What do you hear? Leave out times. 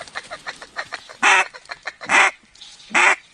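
Mallard duck call blown close at hand, calling to a flock of circling mallards.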